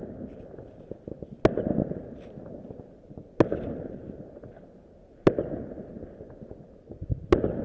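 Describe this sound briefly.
Aerial fireworks going off in a steady string of sharp bangs, each dying away in a rumbling echo.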